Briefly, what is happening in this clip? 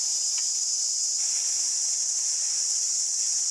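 Insects droning steadily at a high pitch, with a few faint clicks and taps underneath.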